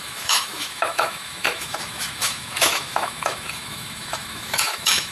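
Combination pliers clicking and scraping, metal on metal, as they grip and work a rusted nut on a blender blade shaft. About a dozen short, irregular clicks.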